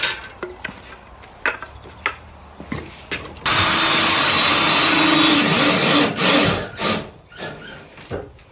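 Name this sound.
cordless drill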